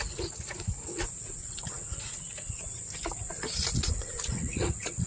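A plastic bag of crackers rustling as a hand picks through it, with crunchy chewing: scattered small crackles that cluster about four seconds in, over a steady high hiss.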